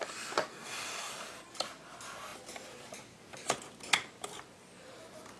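Hard plastic parts of a Play-Doh Cake Making Station toy clicking and knocking together as they are handled and fitted, about five sharp clicks with a soft scraping rustle between the first few.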